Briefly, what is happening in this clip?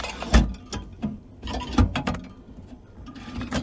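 Damp wood chips rustling and scraping as they are tipped and handled in a smoker's metal chip tray.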